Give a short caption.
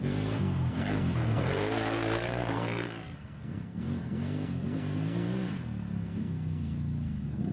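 Racing ATV (quad) engines revving hard and backing off over and over as the machines pass the camera one after another, the pitch repeatedly climbing and dropping with throttle and gear changes.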